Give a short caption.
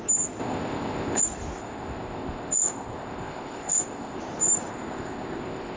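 Fledgling tropical mockingbird begging to be fed.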